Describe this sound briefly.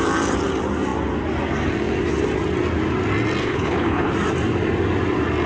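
A pack of BriSCA F1 stock cars' V8 engines racing flat out, loud and continuous, many engines overlapping with their pitch rising and falling as the cars pass close by.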